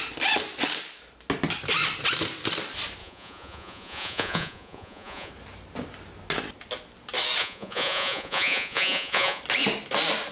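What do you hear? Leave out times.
Makita 18V cordless drill driving screws into wood in many short bursts, with brief pauses between them.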